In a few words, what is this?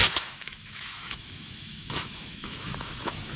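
masking tape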